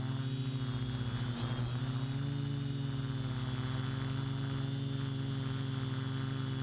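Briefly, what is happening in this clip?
Quadcopter's electric motors and propellers running steadily, heard from the camera mounted on the drone: a loud low hum with a high whine over it.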